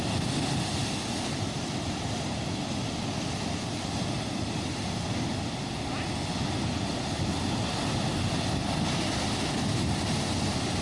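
Steady low rumbling noise with no clear pitch, swelling and ebbing slightly in level, like a sea or wind ambience.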